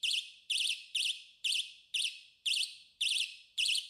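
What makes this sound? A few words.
alarm buzzer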